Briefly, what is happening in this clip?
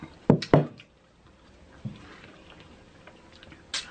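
Close-miked eating of juicy fresh fruit with whipped cream: wet chewing and mouth sounds, with a metal spoon clinking and scraping against a glass bowl.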